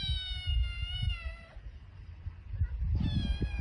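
A cat meowing twice: one long, drawn-out meow, then a shorter one about three seconds in.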